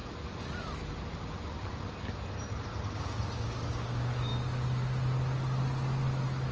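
Low, steady drone of an engine or motor, growing louder about three seconds in and holding, with a few faint bird chirps above it.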